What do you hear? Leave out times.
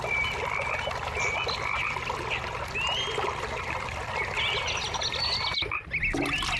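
A chorus of frogs croaking, with many short calls overlapping.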